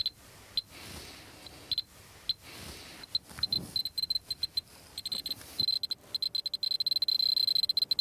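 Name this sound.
radiation dosimeter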